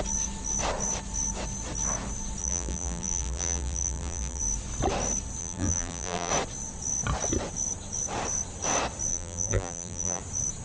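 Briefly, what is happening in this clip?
Cape buffalo grazing, with irregular crisp tearing and crunching strokes as it crops dry grass.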